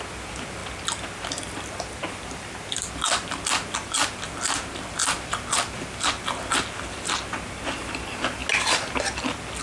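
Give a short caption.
Close-miked chewing of a mouthful of spicy Thai seafood pounded salad (tam pa thale), with crisp crunches coming in quick runs.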